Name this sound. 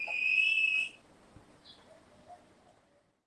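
bird call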